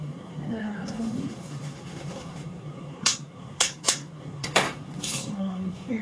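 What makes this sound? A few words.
spoon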